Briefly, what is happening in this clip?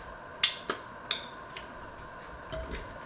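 Kitchenware clattering.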